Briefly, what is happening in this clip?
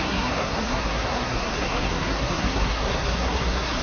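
Steady rushing hiss of water running and splashing in a narrow concrete stream channel.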